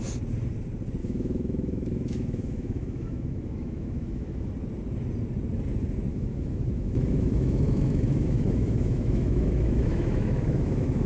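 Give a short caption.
Motorcycle engine running at low speed in heavy traffic.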